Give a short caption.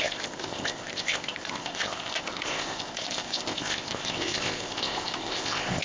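Wild boar eating a raw fish: an irregular run of chewing and crunching bites.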